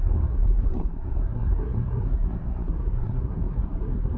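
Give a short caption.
Car driving along a road: a steady low rumble of tyres and engine, with a few brief knocks.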